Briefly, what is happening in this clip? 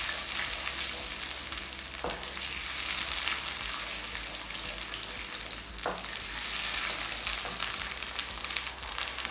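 Cream just poured over sautéed mushrooms sizzling in a nonstick frying pan. A wooden spoon stirs and knocks against the pan now and then.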